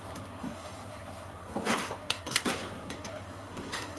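A wooden utensil stirs ground chicken simmering in sauce in a frying pan, knocking and scraping against the pan several times around two seconds in, with one lighter tap near the end. A steady low hum runs underneath.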